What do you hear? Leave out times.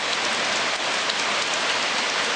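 Heavy rain pouring steadily on pavement, lawn and parked cars, an even hiss with a few sharper drop ticks.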